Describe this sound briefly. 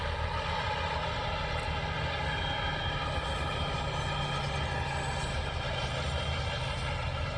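Diesel locomotive engine hauling a freight train.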